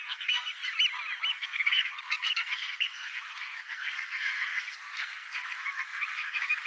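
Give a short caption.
A dense chorus of calling black-tailed godwits and black-headed gulls.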